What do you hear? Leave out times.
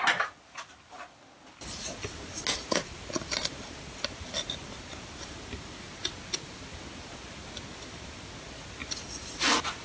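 A wooden block knocked and pressed into a workbench's clamping jaws.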